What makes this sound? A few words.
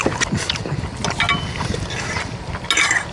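cutlery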